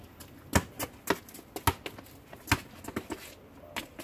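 Basketball being dribbled hard on an asphalt driveway: a run of sharp bounces, roughly one or two a second, somewhat uneven as the player works toward the hoop.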